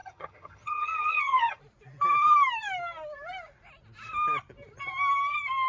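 Dog giving high-pitched, drawn-out whining cries of excitement: four of them, the second long and sliding down in pitch, the last held steady. These are greeting cries at the return of its owner.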